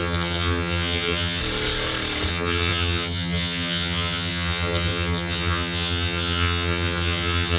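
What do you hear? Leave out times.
Mud truck engine revving up and down as the truck churns through a mud pit.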